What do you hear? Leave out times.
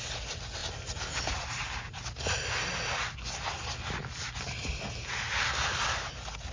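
Blue paper towel rubbed and scraped around the inside of a steel lawn mower wheel rim by a gloved hand: irregular scratchy wiping.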